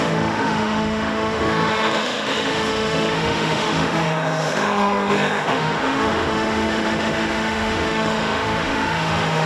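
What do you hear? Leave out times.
Holden Commodore ute doing a burnout: its engine is held at high revs with the rear tyres spinning, and the revs waver, dipping and rising again a couple of times.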